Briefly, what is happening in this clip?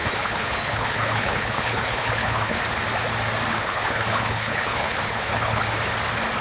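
Shallow stream running steadily over rocks and pebbles, an even, unbroken rush of water.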